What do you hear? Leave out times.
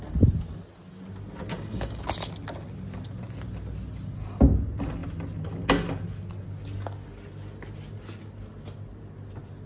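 A bunch of keys on a keyring jangling as a small tote bag is handled and hung on a doorknob, with several knocks and thumps along the way.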